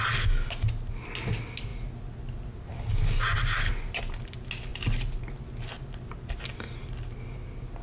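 Cutlery cutting cooked sausage into small pieces, making scattered quiet taps and clicks against the plate, with a short scraping sound about three seconds in.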